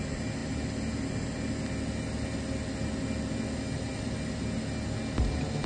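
Steady hiss and hum of a TIG welding arc on a stainless steel fillet joint. Low thumps start near the end.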